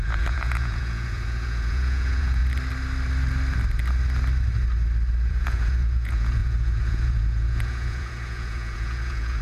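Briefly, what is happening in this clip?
Snowmobile engine running under way on a trail.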